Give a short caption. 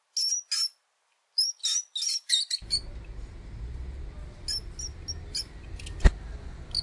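Rodent squeaking: clusters of rapid, very high-pitched squeaks broken by short silent pauses.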